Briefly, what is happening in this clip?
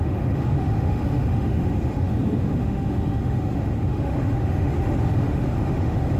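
Helicopter's engine and rotor noise heard from inside the cabin: a loud, steady deep drone with a few thin, steady whining tones above it.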